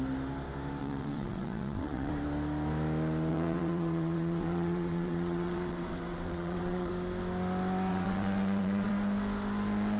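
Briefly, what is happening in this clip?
A 1987 Honda CRX Si race car's four-cylinder engine, heard from inside the cockpit while lapping hard.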